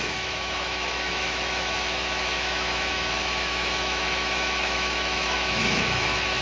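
DIY power amplifier humming steadily through its connected speaker with the volume up: a constant low mains hum with a stack of steady overtones. This is the hum fault the owner complains of, which the technician suspects comes from poor grounding of the chassis, transformer or capacitor negatives.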